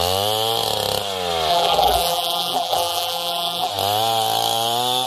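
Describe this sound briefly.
Stihl MS070 two-stroke chainsaw ripping a coconut log lengthwise into planks.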